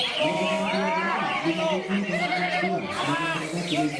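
Greater green leafbirds (cucak hijau) singing in quick, varied whistled phrases that rise and fall, over the voices of a crowd of people.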